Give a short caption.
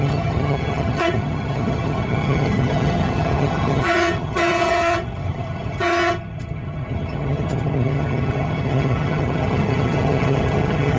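Bus engine running, heard from inside the cabin while on the move.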